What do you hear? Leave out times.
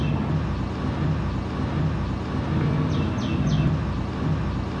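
Steady low background rumble.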